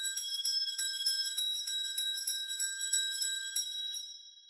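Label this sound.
bell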